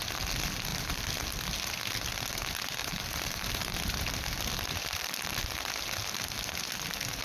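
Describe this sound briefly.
Heavy rain falling on a road.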